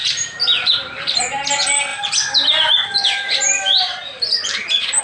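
Caged orange-bellied-type leafbird (cungkok) singing a fast, varied string of chirps and whistled notes without pause.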